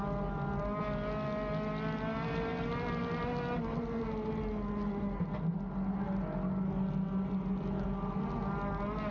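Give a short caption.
Race car engine heard from inside the cockpit, running hard under load.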